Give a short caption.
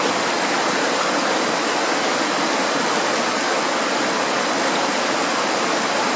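Shallow mountain stream running over stones and a small riffle: a steady, unbroken wash of flowing water.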